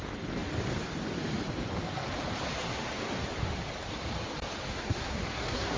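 Steady wind buffeting the microphone over the rush of rough open-ocean waves and white water foaming past the hull of a sailing catamaran.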